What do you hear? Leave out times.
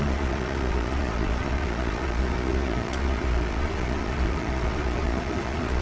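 Steady low background hum.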